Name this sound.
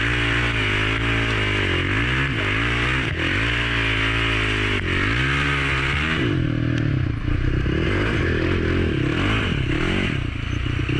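dirt bike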